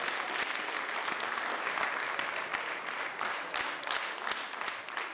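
Large audience in a concert hall applauding, dense steady clapping that begins to thin out near the end.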